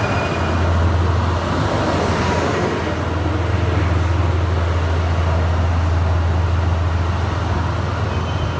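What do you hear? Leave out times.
DF200 diesel-electric freight locomotive's diesel engines running close by: a steady, loud, low drone.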